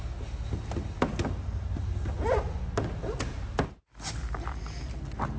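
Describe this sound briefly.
Scattered light taps, clicks and rubs from hands and tools working paint protection film over a steady low hum.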